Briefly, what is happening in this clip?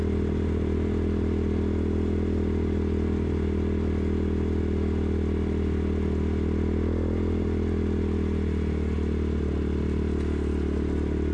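CFMoto 450S ATV's single-cylinder engine running under way.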